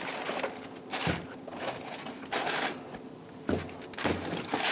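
Unpacking a pair of football boots from a cardboard shoebox: tissue paper rustling and cardboard being handled in short, irregular bursts, with a couple of soft knocks as the boots are lifted out and set down.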